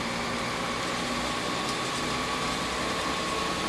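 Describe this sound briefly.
Volvo B10L bus's diesel engine with its ZF automatic gearbox, heard from inside the cabin.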